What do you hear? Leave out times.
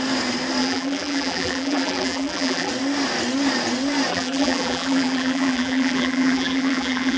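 Cuisinart Hurricane countertop blender running steadily, blending a thick peach purée, its motor hum wobbling slightly in pitch as the blades work through the mix.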